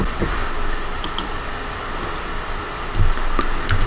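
Computer mouse clicking: two pairs of short clicks, one about a second in and one near the end, over faint low room hum.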